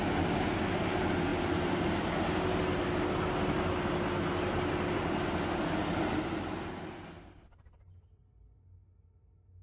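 Maxxi Bimo Xtreme rice combine harvester running, a dense steady machine noise with a thin high whine through it, fading out about six and a half seconds in.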